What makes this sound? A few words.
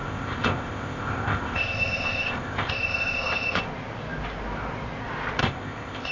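multimeter beeper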